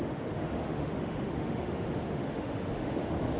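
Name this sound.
ocean surf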